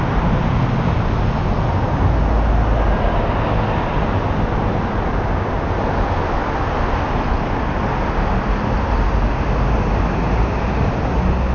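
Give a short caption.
Busy city street traffic: a steady wash of passing cars and engines with a low rumble.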